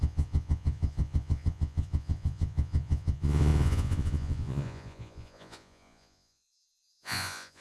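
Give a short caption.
Royal Enfield motorcycle's single-cylinder engine running.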